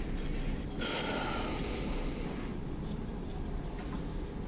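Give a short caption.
Crickets chirping steadily in a high pulsing trill, with faint clicks and scrapes of a small carving gouge cutting into a block of wood.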